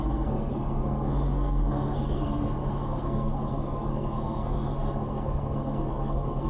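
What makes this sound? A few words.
background noise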